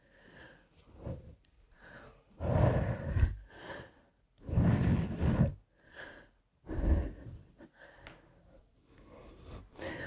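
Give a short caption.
A woman breathing audibly while swinging her arms around her body in a warm-up exercise.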